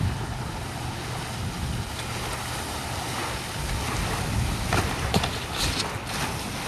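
Wind buffeting the camera microphone: a steady, low noise, with a few short knocks or gusts about four and a half to five and a half seconds in.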